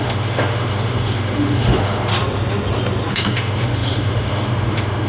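Metal spoon and fork clinking against a plate while eating, with two sharp clinks, the louder about three seconds in. Birds chirp faintly over a steady low hum.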